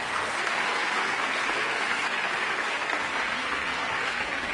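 Audience applauding steadily at the end of a gymnastics floor routine.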